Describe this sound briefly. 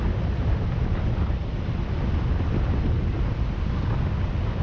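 Wind rushing over the microphone of a riding motorcycle at road speed, a steady low rumble with the motorcycle's engine and tyre noise underneath.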